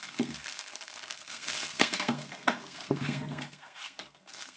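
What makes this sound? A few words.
plastic mailer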